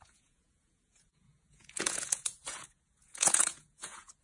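Brown slime squeezed and folded in the hand, giving two bursts of dense clicking and popping about two and three and a half seconds in, after a quiet start.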